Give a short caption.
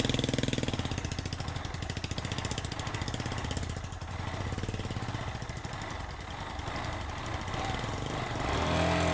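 Motorcycle engine labouring and revving under heavy load as the bike struggles to pull up a steep, muddy track, with a rapid pulsing beat.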